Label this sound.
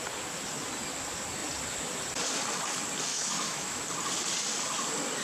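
insects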